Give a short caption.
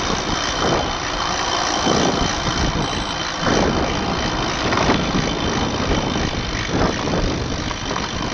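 Wind rushing over the camera microphone with the rolling noise of a mountain bike's tyres on a rough lane, broken by frequent short knocks and rattles over bumps.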